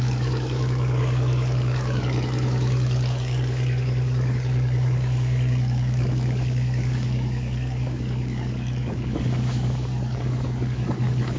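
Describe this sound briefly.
Fishing boat's engine running steadily under way.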